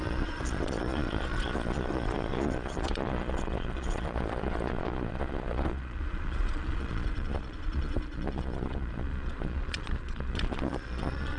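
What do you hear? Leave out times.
Kaabo Mantis Pro dual-motor electric scooter riding at speed.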